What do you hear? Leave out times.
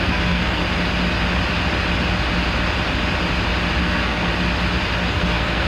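Steady room tone: an even hiss with a low hum, unchanging throughout, with no distinct events.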